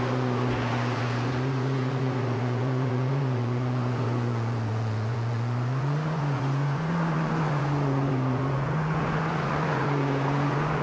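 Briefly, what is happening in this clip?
2017 Kawasaki SX-R 1500 stand-up jet ski's four-cylinder four-stroke engine running under way over a constant rush of wind and water.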